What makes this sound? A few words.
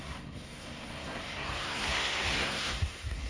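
sliding snow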